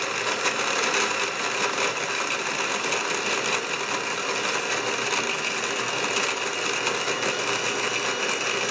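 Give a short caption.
Electric blender motor running steadily at full speed, churning pomegranate seeds with a little water into juice.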